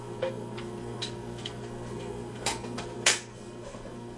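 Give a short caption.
Small metal articles being set down one by one on a tile floor: about a dozen sharp clinks and clacks at irregular intervals, over a steady low hum.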